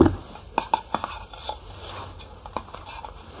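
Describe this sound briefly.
Shoe polishing on leather: rapid back-and-forth rubbing strokes.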